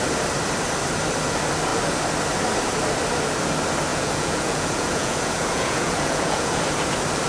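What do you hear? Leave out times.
Steady railway-station ambience: an unbroken rushing hiss with a low, constant hum and no distinct events.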